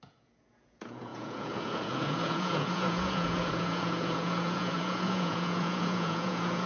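Electric countertop blender switching on about half a second in, its motor speeding up over the next second, then running steadily as it purées milk and canned corn kernels.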